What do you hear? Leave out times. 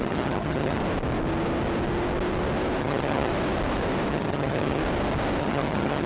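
Loud, constant wind rush on a motorcycle-mounted camera's microphone at track speed. Underneath it the motorcycle's engine note can be heard faintly, rising in pitch several times as the bike accelerates out of corners.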